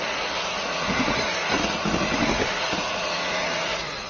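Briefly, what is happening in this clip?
Electric hand mixer running steadily, its beaters whirring through runny cake batter in a glass bowl.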